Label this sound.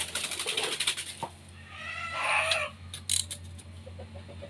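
chicken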